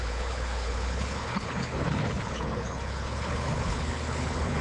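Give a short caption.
Caterpillar D7G bulldozer's diesel engine working hard as the blade pushes rock and earth, its note sagging and recovering with the load.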